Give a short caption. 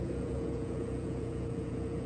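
Gweike Cloud desktop laser cutter running with a steady electric hum from its fans and air assist, with a few short whirs as the laser head travels to trace the framing outline over the sheet without cutting.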